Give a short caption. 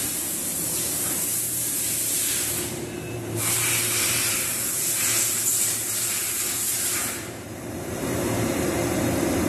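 A running Doosan HP 4000 II horizontal machining center and its coolant and chip-handling equipment: a steady loud hiss over a low motor and pump hum.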